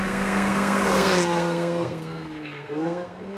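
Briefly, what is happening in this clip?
Renault Twingo R1 rally cars' 1.6-litre four-cylinder engines driven hard, the pitch rising and falling several times through gear changes and lifts off the throttle, one car after another. Tyre noise rides over the engines at times.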